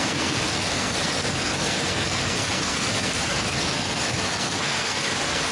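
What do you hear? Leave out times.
Thunderstorm: steady, heavy rain falling.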